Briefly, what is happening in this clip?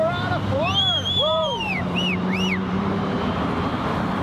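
Passing cars honking their horns again and again, in short and long blasts of different pitches, over steady traffic noise. People on the corner whoop and cheer between the honks.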